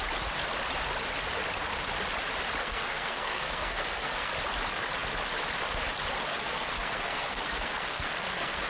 Schleiden, Deutschland - Bach östlich von Vogelsang / Brook east of Vogelsang
Unterhalb von Vogelsang plätschert ein Bach. / Below Vogelsang a rippling brook.
Schleiden, Germany, 23 February 2014